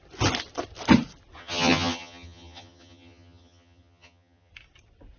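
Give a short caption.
Clear plastic bags and wrapping crinkling and rustling as they are handled, in irregular bursts.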